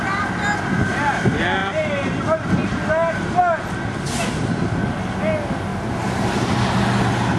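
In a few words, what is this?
traffic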